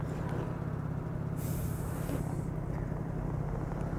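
Small 50 cc scooter engine idling steadily while stopped, with a brief high hiss about one and a half seconds in.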